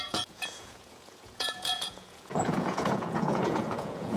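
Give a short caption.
Metal bar handled against the steel body of a Unimog camper: two bursts of clanking with a ringing metallic knock.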